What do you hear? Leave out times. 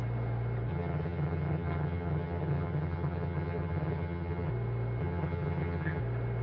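Bobcat skid steer's diesel engine running at a steady, unchanging throttle.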